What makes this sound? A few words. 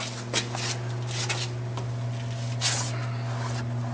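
exhaust fan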